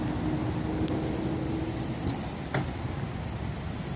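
A car door being opened on a 2016 Chevy Malibu: one sharp latch click about three-quarters of the way through. Behind it, a steady high insect drone and a low steady hum that stops a little past halfway.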